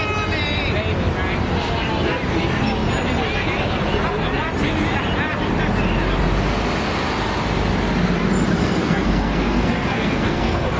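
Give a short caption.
Busy city street traffic with crowd chatter.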